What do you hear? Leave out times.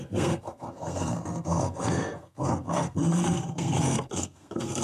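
Short, choppy stretches of scraping and rubbing as a metal mounting bracket is held and a pencil marks it against OSB wall sheathing.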